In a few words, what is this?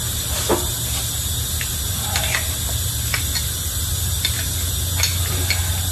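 metal parts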